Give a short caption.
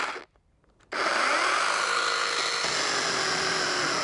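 Hychika CS18D 8-inch brushless cordless mini chainsaw cutting into a log.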